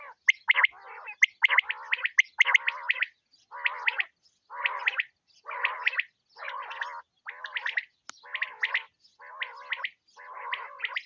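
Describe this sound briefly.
Common quail calling.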